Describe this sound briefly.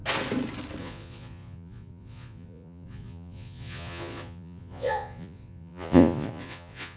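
Water splashing as rice is rinsed and poured through a perforated metal colander into a metal basin, in a few pours.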